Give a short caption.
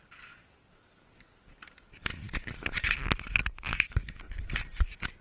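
A person jumps into a swimming pool wearing a chest-mounted camera.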